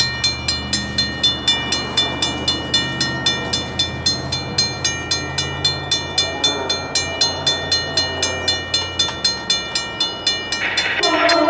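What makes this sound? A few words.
crossing bell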